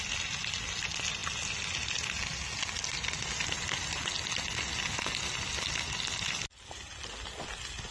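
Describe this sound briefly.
Masala-coated fish pieces frying in butter in a pan, browning as they cook: a steady sizzle with scattered small crackles.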